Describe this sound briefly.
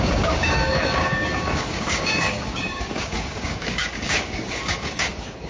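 A steam locomotive's chime whistle sounds two long, chord-like blasts.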